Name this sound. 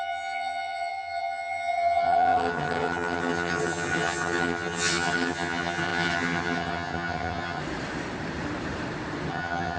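freight train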